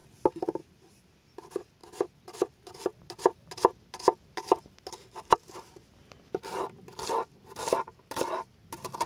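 Knife cutting through a red onion on a wooden board: a crisp crunch at each stroke, about two or three cuts a second, with longer scraping cuts in the last few seconds.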